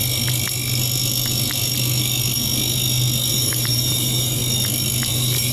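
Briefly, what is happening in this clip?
Ultrasonic cleaner bath running over a steady low hum.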